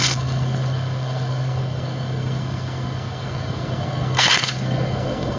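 Airsoft gun firing two single shots of .20 g BBs through a shooting chronograph, about four seconds apart, the second one louder, over a steady low hum.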